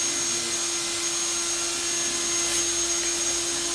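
Steady hum of running machinery in a large shop building: one constant droning tone and a thin high whine over an even noise, unchanging throughout.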